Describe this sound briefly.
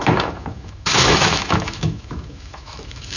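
A plastic-wrapped head of greens being handled and dropped into a kitchen trash can lined with a plastic bag.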